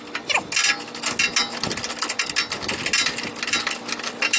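Ratchet wrench clicking in quick, uneven strokes as a bolt is tightened down.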